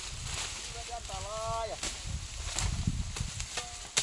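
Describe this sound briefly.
Cane knives chopping through green sugarcane stalks.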